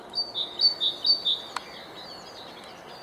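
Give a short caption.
A small songbird singing.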